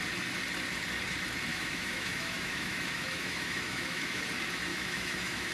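Countertop blender running steadily as it blends cheesecake batter, its motor noise dying away near the end.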